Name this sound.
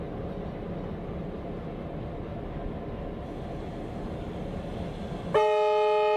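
train horn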